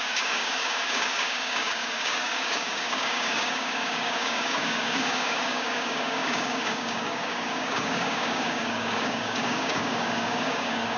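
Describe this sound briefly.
Diesel engine and hydraulics of a rail-mounted tie replacement machine running steadily, with knocks and the crunch and crack of wooden railroad ties being worked out from under the rail.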